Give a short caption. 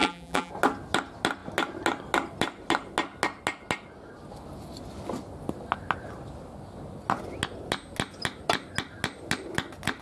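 Light hammer taps on a wooden dowel, driving a rope-type rear main bearing seal down into its groove in a 308 V8 engine block.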